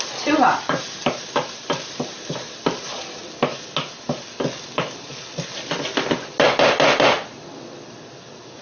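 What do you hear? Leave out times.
Garlic sizzling in a frying pan while a utensil stirs and scrapes it, giving a steady run of short clicks over the sizzle.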